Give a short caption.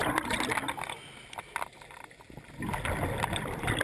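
Scuba diver breathing underwater through a regulator.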